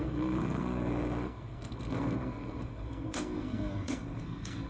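Two Beyblade Burst spinning tops whirring in a plastic stadium just after launch: a steady hum for about the first second and a half, then quieter spinning with three sharp clicks as the tops knock together.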